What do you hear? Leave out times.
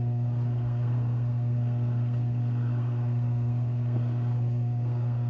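Steady low electrical hum with no change in level.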